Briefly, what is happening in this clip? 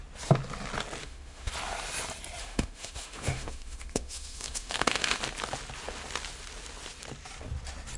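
Hands crushing and crumbling pressed-powder reforms into loose powder: irregular soft crunches and crumbles, with a few sharper cracks.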